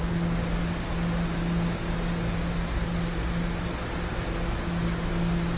Taipei Main Station, Taiwan - Railway platforms
Railway platforms, Train traveling through, Sony PCM D50 + Soundman OKM II